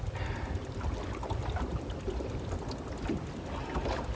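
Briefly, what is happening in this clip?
Wind buffeting the microphone with a steady low rumble, over small waves lapping against an aluminium boat hull on choppy water.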